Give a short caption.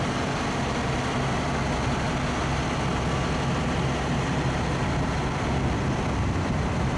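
Aerial ladder fire truck's diesel engine running steadily at low speed as the truck moves slowly.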